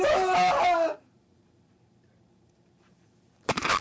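A girl's high-pitched scream, loud and drawn out over the first second, then stopping. A faint low hum follows, broken near the end by a sudden loud burst of noise.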